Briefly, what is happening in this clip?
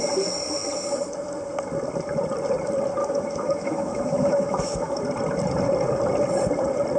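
Underwater sound of a scuba diver breathing through a regulator.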